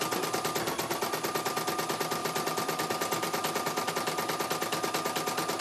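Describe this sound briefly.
CNY E900 portable computerized embroidery machine stitching a test design at speed: a fast, steady needle rattle with a motor whine that dips in pitch now and then.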